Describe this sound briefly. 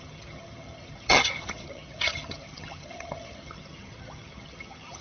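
Pond water splashing and trickling around a small hand lift net on a bamboo pole.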